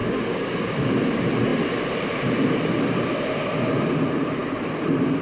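Seoul subway Line 7 train pulling out of an underground station, a steady loud rumble of wheels and motors heard through the platform screen doors as the cars slide past.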